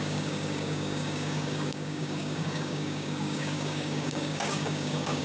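Steady low hum of aquarium pump and filter equipment, with a handful of sharp clicks, one about one and a half seconds in and four more in the last two seconds.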